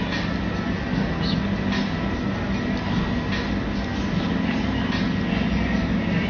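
A steady low rumble and hum of background noise, with a few faint light clicks.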